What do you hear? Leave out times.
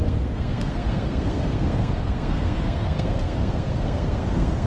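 Steady wind noise rushing over the microphone, mixed with a low rumble of wheels rolling on a dirt road behind a four-dog team running at speed.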